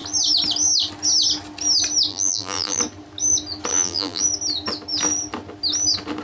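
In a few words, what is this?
chick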